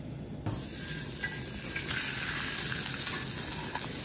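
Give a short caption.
Pike conger eel fillets and whole shrimp sizzling as they grill on a hot cast griddle pan over a portable gas burner.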